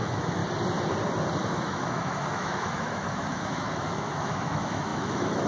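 Steady rumble of a distant jet aircraft climbing away after take-off, an even noise with no distinct tones.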